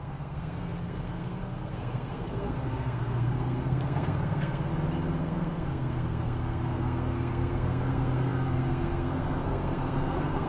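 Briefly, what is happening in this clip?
A car driving, heard from inside the cabin.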